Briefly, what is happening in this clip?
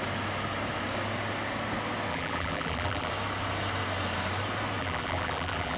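Heavy diesel engines of a CAT 322 LN tracked excavator and a Mercedes-Benz dump truck running steadily while the excavator digs and loads.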